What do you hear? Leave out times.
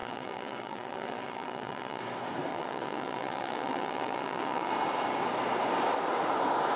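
Spitfire and Hurricane, WWII piston-engined fighters, flying past together.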